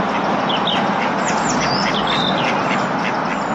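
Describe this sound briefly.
Dawn chorus of wild birds: songbirds give high whistles and a run of quick, evenly repeated notes, and ducks quack, over a steady background rush.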